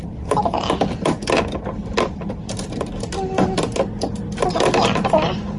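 Irregular clicks and light knocks of a hand screwdriver and screws against the hard plastic base panel of a portable washing machine as the panel is screwed on.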